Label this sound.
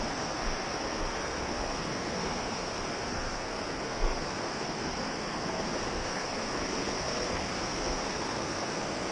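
creek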